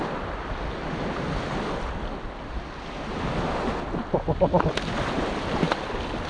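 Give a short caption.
Small waves washing and lapping in shallow surf, swelling and easing, with wind buffeting the microphone.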